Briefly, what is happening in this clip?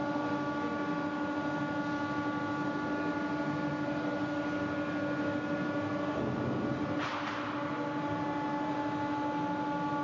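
Drives of a row of Weinmann tilting tables running as the tables lower, a steady mechanical whine made of several held tones.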